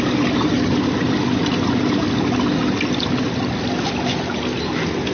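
Water pouring and splashing steadily into a goldfish tank from a filter return outlet, with a few faint drips and splashes.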